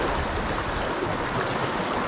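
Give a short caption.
Fast, swollen river rushing and churning through rapids: a steady, loud wash of water.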